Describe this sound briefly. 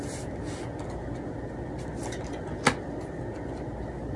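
Tarot cards dealt one at a time onto a felt mat.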